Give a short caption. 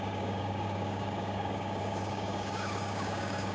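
Metal lathe running with a steady pitched hum as its three-jaw chuck spins a brass bar.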